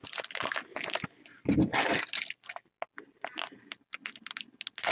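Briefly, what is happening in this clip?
Plastic handling noise from a magnetic one-touch card holder being worked by hand: irregular clicks, taps and rustles.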